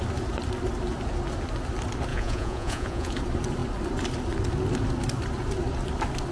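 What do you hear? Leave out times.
Light rain in woodland: a steady soft patter with a low rumble underneath, and now and then a single heavier drop hitting the umbrella overhead with a sharp tap.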